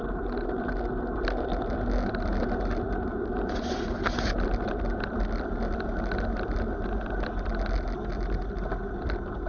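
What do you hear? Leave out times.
Continuous rolling and wind rumble of a ride over snowy, icy pavement.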